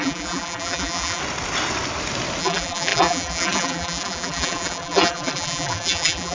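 Beef spider steaks sizzling on the hot grate of a Big Green Egg MiniMax kamado charcoal grill, a steady hiss, with a few sharp clicks as the steaks are turned.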